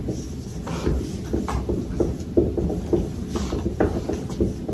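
Dry-erase markers squeaking and tapping faintly on a whiteboard as words are written, in short irregular strokes.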